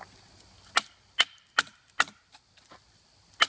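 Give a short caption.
A wooden baton striking the spine of a knife to split a stick of kindling.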